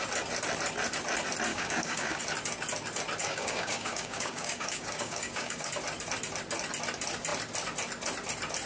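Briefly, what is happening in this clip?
A small hand file rasping in rapid short strokes on the broken end of a tempered steel clock gong rod, roughening it so that epoxy will bond.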